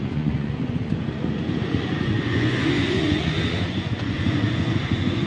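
Motorcycle engine of a Philippine tricycle (motorcycle with sidecar) running under way, with road noise. Its pitch rises as it accelerates about one and a half seconds in, then holds steady.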